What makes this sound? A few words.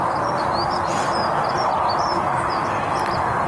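blue tit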